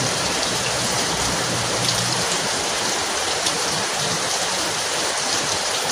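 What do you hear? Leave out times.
Steady rain falling on grass and leaves, with faint drip ticks.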